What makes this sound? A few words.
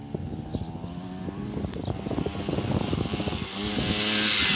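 dirt bike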